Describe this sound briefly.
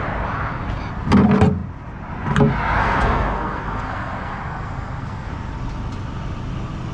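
A vehicle running with a steady low engine hum and swells of road noise.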